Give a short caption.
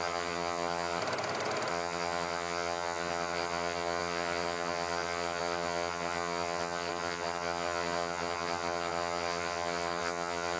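Super 8 film projector running steadily: the even whirr and fast mechanical chatter of its motor and film-advance mechanism, with no sound from the trains on screen.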